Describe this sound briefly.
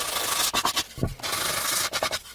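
220-grit sandpaper on a hand sanding block rubbed back and forth over a wooden cutting board.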